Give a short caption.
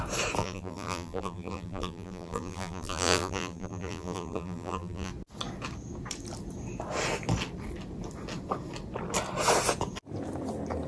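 Close-miked eating sounds: a person biting and chewing food.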